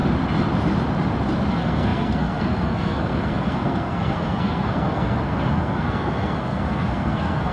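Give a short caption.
Freight train of hopper wagons rolling past.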